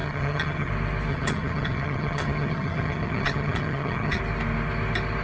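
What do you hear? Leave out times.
Challenger MT600 tractor's diesel engine running steadily at about 1000 rpm, heard from inside the cab.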